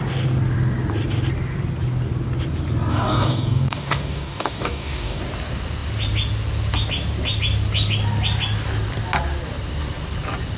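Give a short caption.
A pot of soup at a rolling boil.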